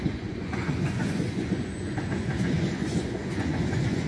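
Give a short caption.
Tank cars of an oil freight train rolling past close by, their steel wheels clattering over the rail joints in a steady, rhythmic clickety-clack.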